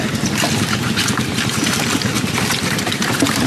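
A small boat's motor idling steadily, with scattered clicks and knocks over it.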